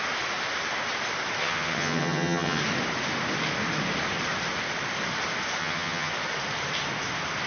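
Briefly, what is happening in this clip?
Steady downpour of rain hissing on the street and pavement.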